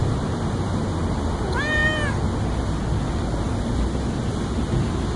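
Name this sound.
cat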